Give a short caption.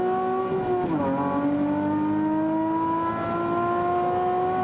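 Nissan Fairlady Z's V6 engine heard from inside the cabin at racing pace. The revs climb through the gears.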